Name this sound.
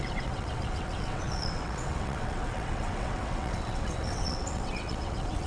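phone ringing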